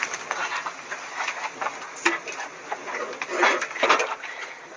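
Open wood fire crackling with irregular sharp snaps, mixed with metal kettles clinking as they are handled; the snaps come thickest around four seconds in.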